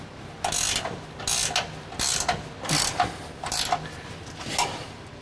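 Hand ratchet with an 18 mm socket clicking in about six short bursts, one per back-swing, as the upper control arm bolts are snugged down but not yet torqued.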